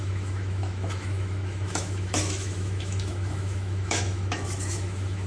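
Metal ladle stirring tamarind-water curry in a stainless steel kadai, clinking sharply against the pan a few times, about one and a half seconds in and again about three and a half seconds in, over a steady low hum.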